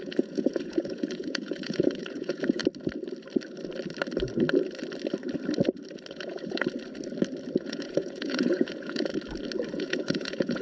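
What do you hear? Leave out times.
Underwater sound picked up through a camera's waterproof housing on a shallow reef: a steady muffled rush of moving water with many irregular sharp clicks and crackles.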